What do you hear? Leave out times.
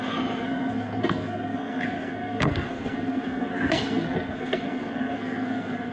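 Stationary exercise bike whirring steadily as it is pedalled.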